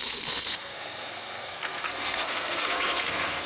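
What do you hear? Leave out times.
Many loose coins jingling and clinking together.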